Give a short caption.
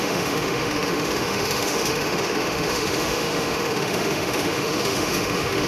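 Steady fast mechanical clatter and hum of a running film projector.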